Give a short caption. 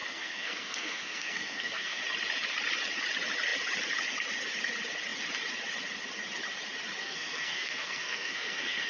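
Steady hiss of tropical forest ambience with a thin, steady high tone running through it, and a few faint snaps of footsteps on leaves and twigs.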